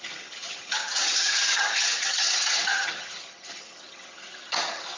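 Bernese mountain dog crunching and chewing a treat: a run of crisp crunches for about two and a half seconds, then a single sharp click near the end.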